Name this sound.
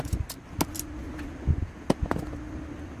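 handling noise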